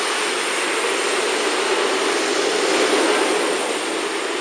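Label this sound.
car tyres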